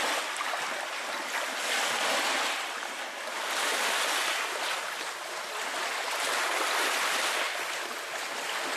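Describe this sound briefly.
Small Lake Superior waves washing in against shoreline rocks.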